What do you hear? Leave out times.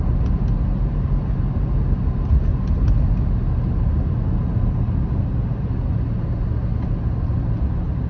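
Steady low rumble of a car driving at highway speed, road and engine noise heard from inside the cabin.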